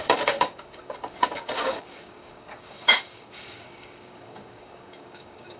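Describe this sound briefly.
Ground meat and chopped vegetables sizzling in a frying pan, stirred with a wooden spoon against the pan in quick runs of scraping and clatter.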